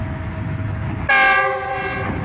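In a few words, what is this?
train horn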